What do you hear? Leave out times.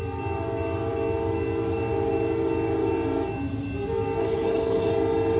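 CSX diesel freight locomotive's air horn sounding a series of long chime blasts for the grade crossing, about five or six with short gaps, while the train's engine rumble underneath grows steadily louder as it approaches.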